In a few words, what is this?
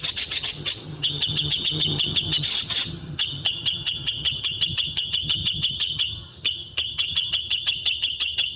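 bulbul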